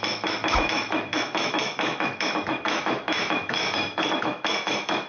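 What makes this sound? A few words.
whisking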